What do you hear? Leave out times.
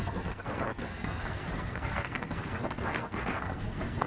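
Loud, gusty wind buffeting a microphone, over a steady low rumble.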